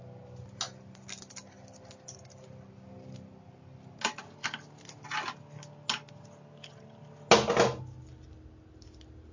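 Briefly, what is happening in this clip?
Metal clicks and scrapes as a screwdriver and hands work on a hammer drill's greasy gear housing held in a vise.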